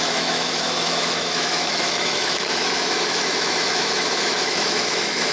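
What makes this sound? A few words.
car engine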